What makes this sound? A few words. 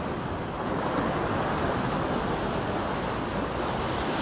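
ocean waves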